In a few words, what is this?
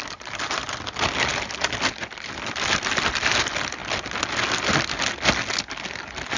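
plastic bag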